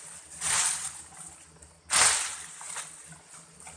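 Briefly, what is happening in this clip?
Wooden stick jabbing and scraping into dry soil and leaf litter.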